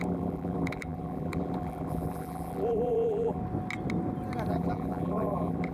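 Fishing boat's engine running steadily, with a thin steady tone and a few scattered sharp clicks, while a man lets out a drawn-out "ooh" about two and a half seconds in.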